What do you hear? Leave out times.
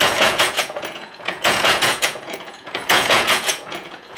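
Automatic wire buckle-making machine running.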